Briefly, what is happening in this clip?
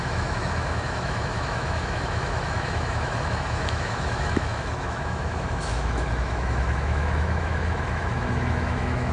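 1979 Kenworth W900L big-rig diesel engine idling steadily.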